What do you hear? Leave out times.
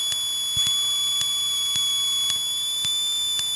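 Steady high-pitched electrical whine in a Cessna 152's intercom audio, the alternator whine that follows engine speed.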